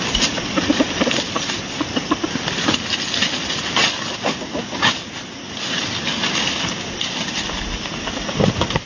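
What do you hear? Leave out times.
Dry leaves and twigs rustling and crackling as a person moves through forest undergrowth and leaf litter, with a chicken's wings flapping.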